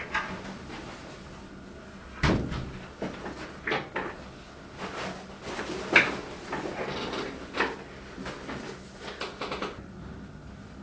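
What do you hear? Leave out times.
Handling sounds of a person coming into a small room and sitting down.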